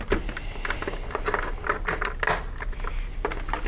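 Small plastic clicks and handling noise as a chinstrap buckle is worked onto a football helmet's top snap post, with one sharp snap about two and a half seconds in as the buckle locks onto the post.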